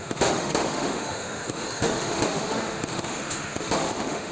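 Aerial fireworks bursting overhead: a string of sharp bangs, the loudest about half a second, two seconds and four seconds in, over a continuous crackle and hiss of more fireworks.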